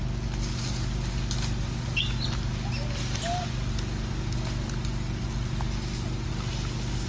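Outdoor ambience: a steady low hum with scattered faint clicks, and a few short high chirps about two seconds in.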